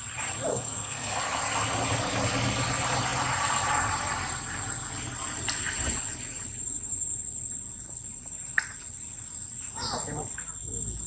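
Steady high-pitched insect drone, with a louder hissing chorus through the first half and a few brief chirps about eight and a half and nine and a half seconds in.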